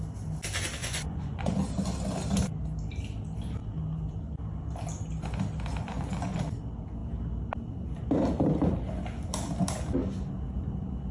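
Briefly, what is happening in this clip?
Food-preparation sounds: a spoon and utensils clinking and scraping against a glass mixing bowl, and liquid being poured and stirred.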